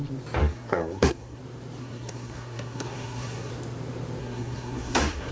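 Kitchen cookware and utensils knocking and clattering: a quick run of four knocks in the first second and a half, then one more near the end, over a steady low hum.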